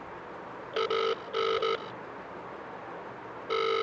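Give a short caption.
Push-button telephone: the last few keypad dialing beeps.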